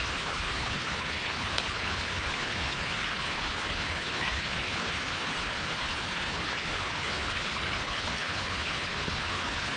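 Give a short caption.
Steady rain falling, an even hiss with a few single drop taps standing out now and then.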